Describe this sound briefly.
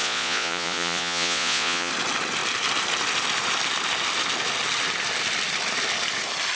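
Water running steadily from a garden hose into the deep furrow of a potato bed, flood-irrigating it.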